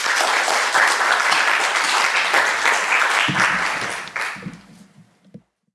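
Audience applauding after a talk, a steady patter of many hands that thins out after about four and a half seconds and then cuts off abruptly.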